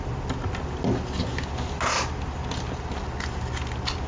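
Handling sounds of a smartphone in its case being fitted into a plastic car dock: one sharp plastic click about a second in, then a brief scraping rustle around two seconds, with a few faint ticks, over a steady low hum.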